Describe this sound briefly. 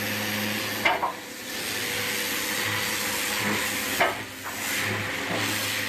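A high-pressure washer jet blasts barnacles off a boat hull: a steady hiss of spray over the steady hum of the washer's motor.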